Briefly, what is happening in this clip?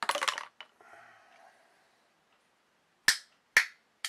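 Aluminium drink can of carbonated iced tea being opened by a stiff pull tab.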